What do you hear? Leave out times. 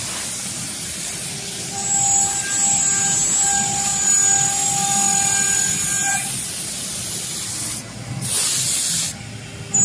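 Twin-spindle CNC router cutting a wooden board: the spindles give a steady high whine over the hiss of the cut.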